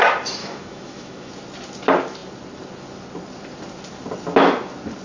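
Three sharp clinks of glassware about two seconds apart, the first and last ringing briefly, as chocolate chips are tipped from a small glass dish and stirred into brownie batter in a glass mixing bowl with a silicone spatula.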